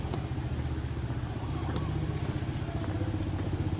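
A small engine idling steadily, a low even hum with a fast regular pulse.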